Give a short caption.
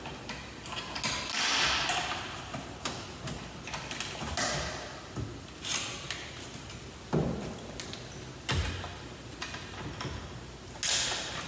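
Irregular clicks and taps of wire connectors being pushed onto a microwave touch panel's plugs by gloved hands, with the metal panel knocking as it is handled.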